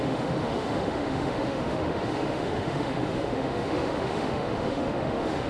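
Steady rushing of flowing river water, an even noise with no breaks.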